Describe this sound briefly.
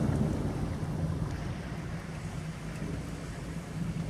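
Thunder during a thunderstorm.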